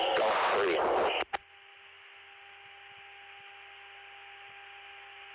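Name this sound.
electrical hum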